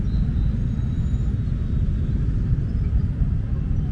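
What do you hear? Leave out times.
Busy street traffic: motorcycle and car engines running as they crawl past close by, making a steady low rumble. Brief high-pitched tones come now and then.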